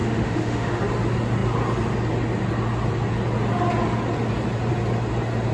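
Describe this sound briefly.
Odakyu 50000 series VSE electric train standing at the platform, giving a steady low hum that holds even throughout.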